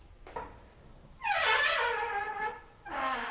heinerscheid, church, door
The sound of the queeking wooden door that is leading to the church bell tower.
Heinerscheid, Kirche, Tür
Das Geräusch der quietschenden Holztür, die zum Glockenturm der Kirche führt.
Heinerscheid, église, portail
Le bruit de grincement de la porte en bois qui mène dans le clocher de l’église.
Projekt - Klangraum Our - topographic field recordings, sound objects and social ambiences